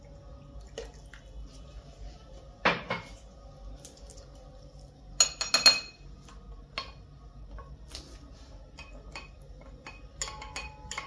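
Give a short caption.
Kitchen dishes and utensils clinking and knocking now and then.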